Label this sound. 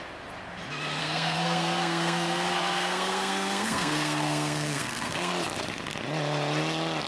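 rally car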